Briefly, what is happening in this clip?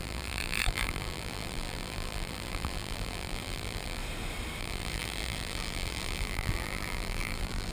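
Electric motor and propeller of a large RC Cessna 185 floatplane whining faintly as it flies over the water.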